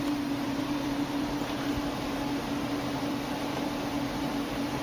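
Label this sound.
computer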